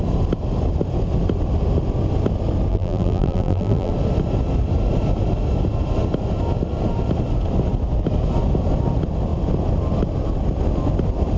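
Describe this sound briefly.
Loud, steady wind and road rush on a vehicle-mounted camera travelling through heavy rain on a wet road. A faint engine note rises and falls underneath.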